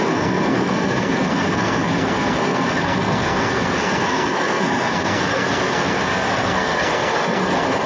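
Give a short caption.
A passenger train running at speed: the steady rolling noise of its wheels on the rails.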